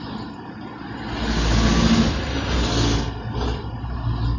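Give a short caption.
A road vehicle passing by.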